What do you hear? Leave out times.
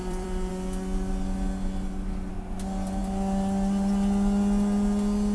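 Racing car's rotary engine heard from inside the cockpit under hard throttle, its pitch climbing steadily with road speed.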